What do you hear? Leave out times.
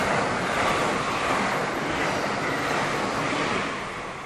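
A 681/683-series limited express electric train passing at speed.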